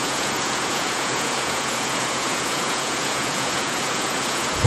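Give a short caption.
Steady rain hiss.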